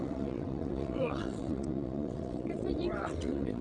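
Chairlift station drive machinery running with a steady low hum and rumble as the chairs move through the station without stopping. Brief snatches of voices sit on top.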